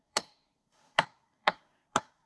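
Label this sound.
hammering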